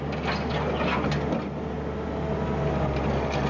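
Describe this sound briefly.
Mustang MTL20 compact track loader's diesel engine running steadily under varying load as the machine drives and turns on gravel on its rubber tracks.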